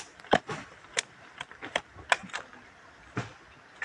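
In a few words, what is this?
insects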